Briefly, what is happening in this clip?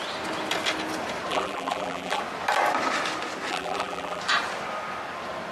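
Scattered sharp clicks and knocks of a plastic oil bottle against a mower engine's oil fill tube as motor oil is poured in.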